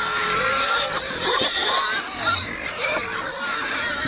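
A crowd of pigs squealing and grunting as they jostle together over chicken carcasses thrown to them to eat, short wavering squeals over a steady din.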